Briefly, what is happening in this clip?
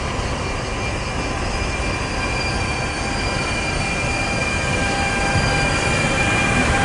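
FS E464 electric locomotive pulling a regional train away from a station.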